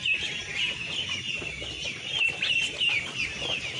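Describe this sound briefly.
A flock of two-week-old ducklings peeping continuously, a dense chorus of short high chirps.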